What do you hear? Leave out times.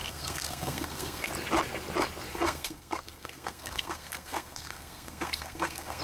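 Close-up chewing and biting of people eating boiled pigs' feet (jokbal).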